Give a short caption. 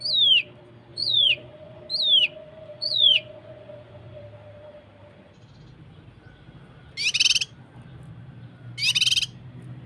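Cucak kinoi (blue-masked leafbird) calling in close-set 'tembakan' bursts: a fast run of short, sharp downslurred whistles.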